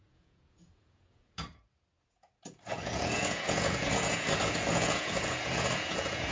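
After a short knock and a click, an electric hand mixer starts about three seconds in and runs steadily with a faint motor whine, its beaters whisking runny cake batter in a glass bowl. It stops abruptly just before the end.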